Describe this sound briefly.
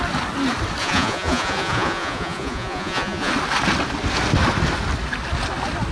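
Wind buffeting the microphone over shallow sea water.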